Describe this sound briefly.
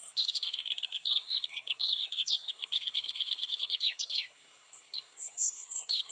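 European robin singing.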